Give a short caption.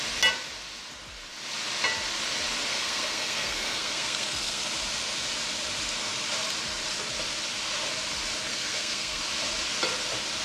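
Shredded cabbage, carrot and peppers sizzling in hot oil in a metal pot as they are tossed with tongs, the steady sizzle broken by a few sharp clicks of the tongs against the pot.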